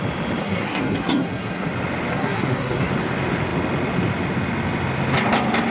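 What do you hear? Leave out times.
John Deere 3032E compact tractor's three-cylinder turbocharged Yanmar diesel running as the tractor drives along.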